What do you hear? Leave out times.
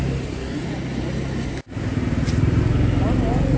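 A vehicle engine idling nearby, a steady low hum.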